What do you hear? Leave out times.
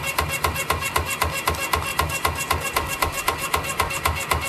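YHM CF-310 CNC spring coiling machine running in production, forming compression springs from 0.6 mm wire.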